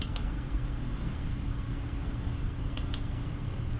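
Computer mouse button clicked twice, about three seconds apart. Each click is a quick double tick of press and release, over a faint steady low hum.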